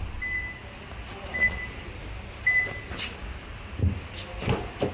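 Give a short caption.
A car door thumps shut.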